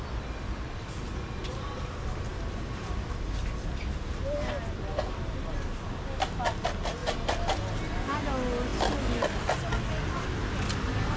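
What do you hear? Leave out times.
City street ambience.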